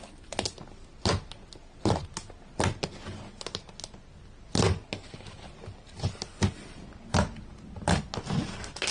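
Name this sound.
slime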